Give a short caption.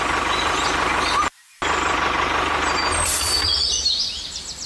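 Birds giving short, repeated chirps over a steady hiss of falling rain.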